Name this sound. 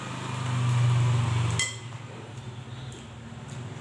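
spoon and plate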